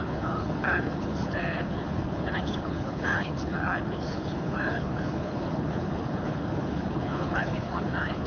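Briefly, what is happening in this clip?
Jet airliner cabin noise: a loud, steady roar of engines and airflow with no breaks. A woman's voice is talking underneath it, largely drowned out.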